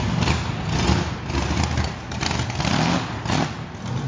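Gasser-style drag car's engine running at low revs as it pulls away, with a few short blips of throttle.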